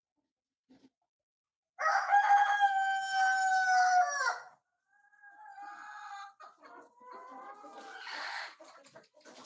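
Kadaknath rooster crowing once about two seconds in, a long held call that drops at the end, followed by quieter clucking and calls from the flock.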